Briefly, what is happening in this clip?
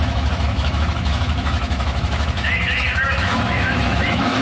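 The 496-cubic-inch big-block Chevrolet V8 of a 1970 Chevelle, with a flat-tappet cam and full exhaust, idles steadily.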